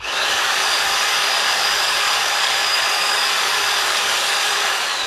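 DCK KQU160 electric paddle mixer switched on and running free without load, a loud steady motor-and-gearbox whine with a thin high tone. Near the end the trigger is released and it winds down, the whine falling in pitch.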